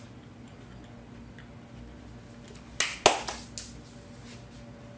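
Two quick hand claps, a third of a second apart about three seconds in, as hands are dusted off against each other, over a faint steady hum.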